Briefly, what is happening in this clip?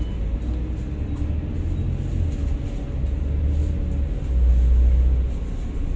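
Volvo B9TL double-decker bus under way, heard from the upper deck: the Volvo D9A diesel engine and drivetrain give a steady low rumble.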